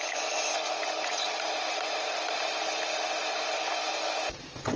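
Caulk being squeezed from a tube along the base of a toilet: a faint, steady squishing hiss with a few light clicks. Near the end it drops away, and a much louder sound comes in.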